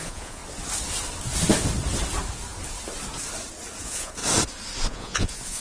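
Hay bedding rustling and crunching as pigs root through it close to the microphone, with a few short sharper knocks; the loudest burst of rustling comes about four and a half seconds in.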